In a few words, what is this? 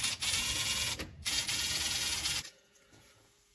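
power drill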